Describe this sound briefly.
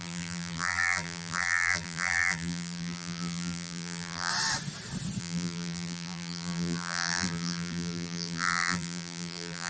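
Crows cawing.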